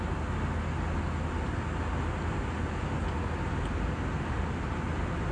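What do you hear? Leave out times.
Steady cabin noise of an Airbus A320 in flight: a constant rush of airflow and engine noise with a low hum underneath, unchanging throughout.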